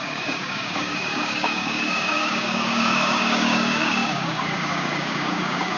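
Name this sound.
vehicle engine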